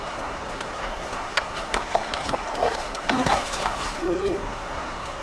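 Steady rush of a swollen river, with splashing and sloshing of feet in shallow water from about one to three and a half seconds in. A single short low hoot, rising then falling, sounds about three and a half seconds in.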